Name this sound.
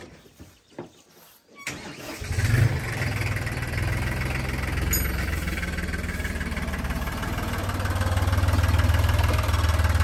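tractor engine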